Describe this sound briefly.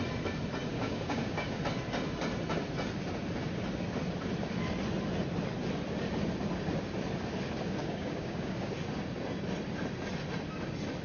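Covered hopper cars of a freight train rolling past at a steady speed: a continuous rumble of steel wheels on rail, with clickety-clack as the wheels cross the rail joints.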